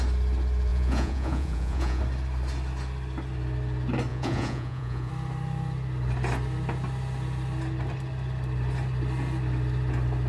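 Cat 307 excavator's diesel engine running steadily under working load. Over it come intermittent sharp cracks and knocks as the bucket and mechanical thumb grab and shove a pile of brush and branches, with a cluster of them about three and a half seconds in.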